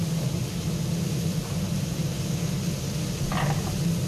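A steady low drone in the kitchen with a faint sizzle from shrimp and vegetables frying in the wok, and one brief knock about three and a half seconds in.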